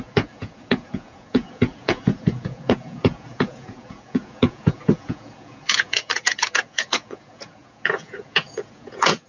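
Rubber stamp on a clear acrylic block tapped over and over onto an ink pad to ink it: a steady run of sharp taps, two or three a second. About five and a half seconds in comes a quicker, brighter clatter of taps, and there is one louder knock near the end.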